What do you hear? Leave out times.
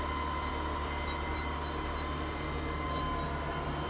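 Yanmar CT-65 crawler tractor travelling, heard from the driver's seat.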